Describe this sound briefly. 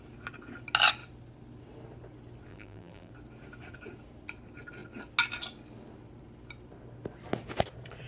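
Metal fork clinking and scraping against a ceramic plate while cutting into a stuffed lasagna noodle: a few sharp clinks.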